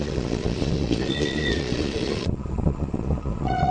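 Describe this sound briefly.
Italian passenger trains sounding their horns as they approach and run through stations. There are several horn blasts of different pitches.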